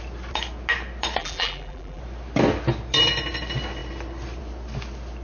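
A mixing bowl clicking and clinking as a gloved hand works chopped mugwort and rice flour together. It starts with a quick run of sharp clicks, then about two and a half seconds in a heavier knock, followed by a clink that rings briefly.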